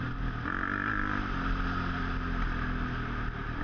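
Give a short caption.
Off-road vehicle engine running along a dirt trail, its pitch rising and falling with the throttle.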